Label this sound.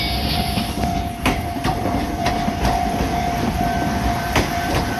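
level crossing, train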